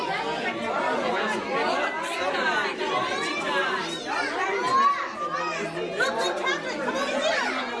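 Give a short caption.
Crowd chatter: many people talking at once, steady overlapping voices with no single speaker standing out.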